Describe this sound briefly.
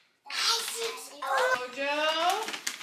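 Young children's excited high-pitched voices and exclamations.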